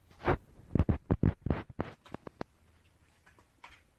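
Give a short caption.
Light taps and scratches of kittens moving about.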